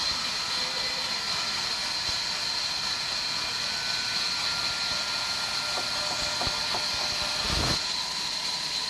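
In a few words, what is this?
band saw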